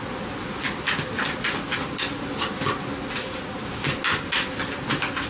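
A deck of tarot cards being shuffled by hand: a run of soft card flicks and rustles, with a few sharper snaps about three and a half seconds in and again just before the end.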